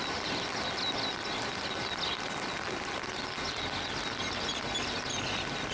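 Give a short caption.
Diesel-electric locomotive running slowly toward the station at walking pace, a steady engine drone under a crackly noise, with high chirping throughout.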